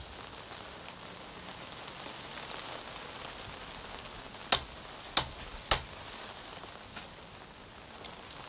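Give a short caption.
Hammer blows on a hand impact driver seated in a set screw frozen in the lathe spindle, trying to break it loose: one sharp blow.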